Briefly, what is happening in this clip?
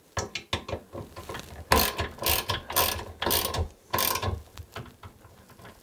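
Hand tool tightening the screws on a metal TV wall-mount plate: bursts of rapid clicking.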